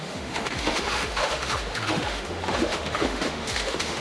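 Hooked trout thrashing at the water surface: irregular slaps and splashes, starting about half a second in, over the trickle of running water.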